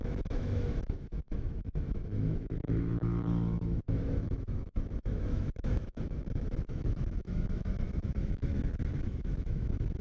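Yamaha FZ-07's parallel-twin engine running at freeway speed under heavy wind rush, with traffic close alongside; the sound cuts out briefly a few times.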